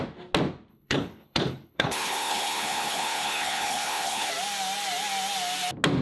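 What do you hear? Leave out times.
Hammer-and-dolly work on a butt-welded steel body panel.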